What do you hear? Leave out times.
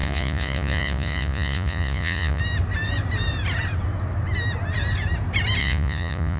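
A large flock of waterbirds calling without a break, many short honking and squawking calls overlapping, over a steady low rumble.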